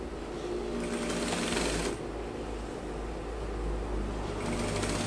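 Industrial straight-stitch sewing machine stitching the seam of a trouser leg being taken in. It sews in two runs, the first about a second in and lasting about a second, the second starting near the end, with a steady low motor hum between.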